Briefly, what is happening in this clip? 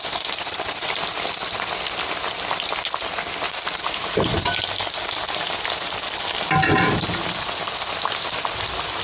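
Samosas deep-frying in hot oil.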